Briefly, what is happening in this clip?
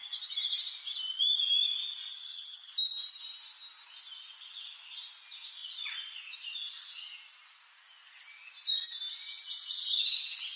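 Birds singing.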